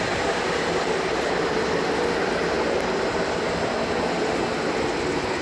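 Glass passenger lift running as the cabin rises, a steady mechanical hum and rumble with no break.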